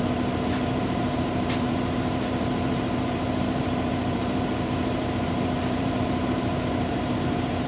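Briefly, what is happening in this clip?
Steady, unchanging hum of an engine or motor running at idle.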